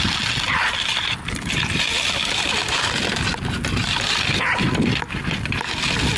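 Pembroke Welsh corgi giving short excited yelps as it runs, twice: about half a second in and again later. Small scuffs and clicks come from its running over gravelly dirt.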